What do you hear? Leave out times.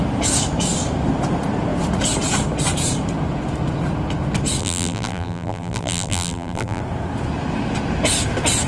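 Quick clusters of short, sharp hissing exhales from a boxer throwing punch combinations while shadowboxing, over a steady low background rumble.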